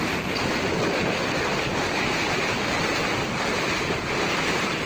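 Steady rush of rough sea water churning alongside a moving ferry boat, with wind buffeting the microphone.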